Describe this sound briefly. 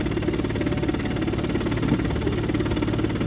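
High-frequency chest wall oscillation vest (airway clearance vest) and its air-pulse generator running: a steady, loud vibrating drone as the vest rapidly pulses against the chest to loosen mucus in cystic fibrosis therapy.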